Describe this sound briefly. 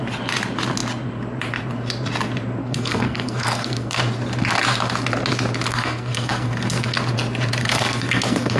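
Thin plastic wrapping crinkling and crackling in irregular bursts as it is pulled off a stack of paper planner inserts, with a steady low hum underneath.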